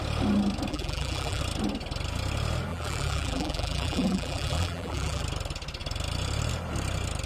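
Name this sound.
diesel engine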